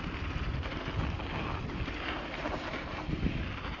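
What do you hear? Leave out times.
Mountain bike rolling along a snowy trail: tyres on packed snow and wind on the microphone make a steady rushing noise, with a few small knocks from the bike.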